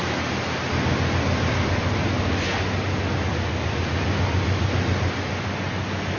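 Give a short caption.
Steady rushing hiss of snow being blasted off the track by a railway snowplow, growing louder as it approaches.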